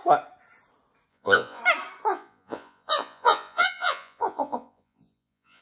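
Blue-and-gold macaw giving a quick run of short squawks and chattering calls, beginning about one and a half seconds in and lasting a few seconds.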